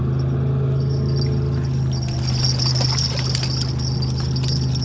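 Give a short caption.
A motorboat engine droning steadily, growing louder.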